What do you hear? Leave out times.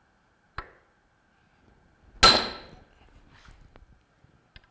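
Hammer blows on a steel pipe driver seating a ball bearing onto a pump shaft.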